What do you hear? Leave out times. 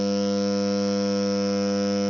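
Small laminated-iron-core transformer on 220 V AC mains, humming loudly and steadily as a buzz with many even overtones. The hum is the core vibrating as it is magnetized and demagnetized, expanding and contracting with the alternating current.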